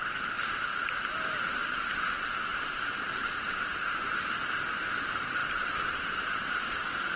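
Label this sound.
whitewater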